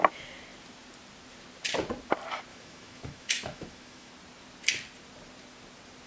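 A few light taps and knocks, some in a quick cluster and then single ones about a second apart: a kitten batting at a toy mouse hanging on a string so that it knocks against a wooden door, with the kitten's paws landing on a hardwood floor.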